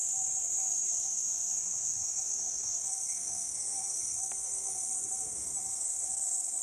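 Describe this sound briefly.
A steady, shrill chorus of summer cicadas buzzing high in pitch.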